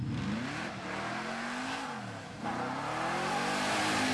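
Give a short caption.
Chevrolet ZZ572 big-block V8 in a pickup truck revved hard again and again in quick rising-and-falling sweeps.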